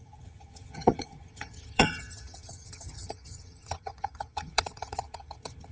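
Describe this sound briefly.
Hot chocolate being made in a stainless steel camp mug: packets rustle and small taps and clicks sound against the mug.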